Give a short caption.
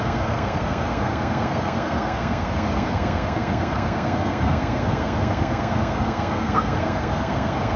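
Steady rushing background noise inside a car's cabin.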